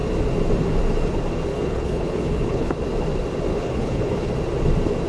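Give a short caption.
Steady road and engine noise of a car cruising on an elevated expressway, heard from inside the cabin as a continuous low rumble of tyres and engine, with a faint steady high whine over it.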